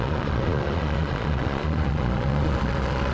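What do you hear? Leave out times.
Wind buffeting the microphone over a steady low road rumble at downhill speed.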